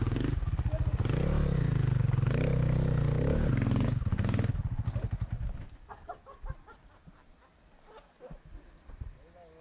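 Dirt bike engine revving hard and unevenly under load as the bike climbs a rocky trail, its pitch rising and falling with the throttle. About five seconds in it fades quickly as the bike pulls away up the trail.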